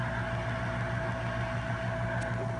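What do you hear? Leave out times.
Hot air rework station blowing on a laptop logic board to melt the solder under a capacitor being removed.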